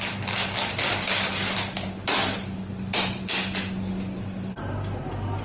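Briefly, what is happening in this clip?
Clear plastic bag crinkling and crackling as it is handled.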